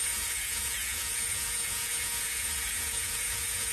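Cordless drill running at speed with a drill bit reaming out a screw hole in a tyre's tread, cleaning and opening the hole for a plug. A steady high whine that holds level throughout.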